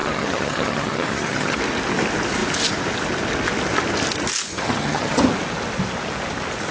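Fish curry boiling in a large flat steel pan over a wood fire: a steady bubbling sizzle, with a few sharper pops.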